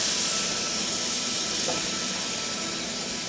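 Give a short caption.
Hot stock poured through a wire strainer into a hot pan of arborio rice, sizzling and bubbling as the first liquid goes in to hydrate the risotto. The sizzle slowly fades.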